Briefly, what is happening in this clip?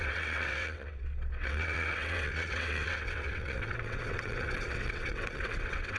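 Manco Helix 150 go-kart's engine running as the kart drives, heard from on board, its note rising and falling with the throttle.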